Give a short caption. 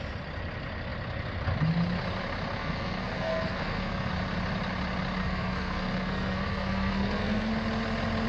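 Kenworth T800 dump truck's Caterpillar C10 diesel running steadily.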